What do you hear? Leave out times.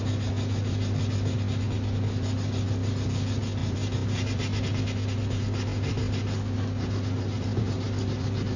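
Crayon scribbling on paper in quick back-and-forth strokes as leaves are coloured in, faint, over a steady low electrical hum.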